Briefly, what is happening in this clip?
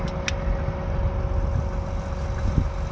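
John Deere tractor's engine running steadily at idle, a low rumble with a faint steady hum.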